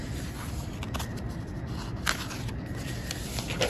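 Sheets of paper being handled and shifted on a tabletop: a few soft rustles and light taps over a low, steady background noise.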